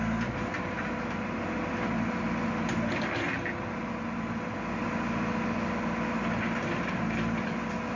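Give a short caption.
JCB 3DX backhoe loader's Kirloskar diesel engine running under load while the backhoe arm digs, its note rising and falling with the work, over a steady high hum. Scattered knocks and scrapes come from the bucket working soil and stones.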